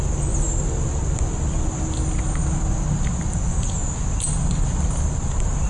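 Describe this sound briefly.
Steady high-pitched chorus of insects such as crickets, over a constant low rumble on the microphone, with scattered faint clicks.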